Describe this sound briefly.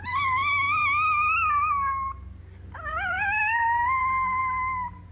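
A small Chihuahua howling: three long, wavering howls.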